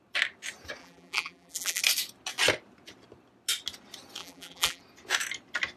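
Support material being pried and snapped out of a freshly 3D-printed silk PLA part: irregular sharp plastic clicks, cracks and short scrapes.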